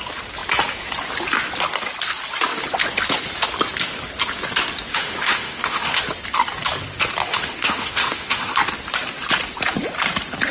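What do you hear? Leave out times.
Quarter Horse mare's hooves walking through a shallow rocky creek.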